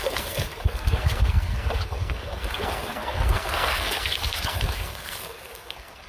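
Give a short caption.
Water splashing and sloshing as a person wading in a shallow stream pulls sticks and debris out of the clogged inlet of a corrugated metal culvert pipe, in several bouts with quieter spells between. The splashing comes from clearing the clog so the water can drain through the culvert.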